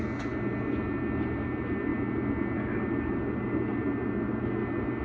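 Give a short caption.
Steady mechanical drone from a running machine, with a low hum and a few steady high tones.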